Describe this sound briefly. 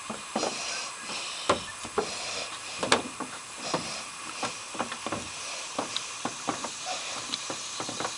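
Irregular footsteps and knocks on wooden deck boards, some louder than others, over a steady faint hiss.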